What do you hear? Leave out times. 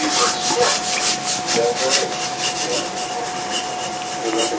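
Graphite pencil scratching across sketchbook paper in short, irregular strokes, with a faint steady hum behind it.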